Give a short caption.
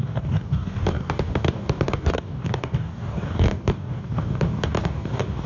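Fireworks display.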